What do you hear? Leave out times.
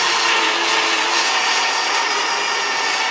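Parrot Bebop 2 quadcopter's propellers humming steadily in flight, a whine made of several held tones.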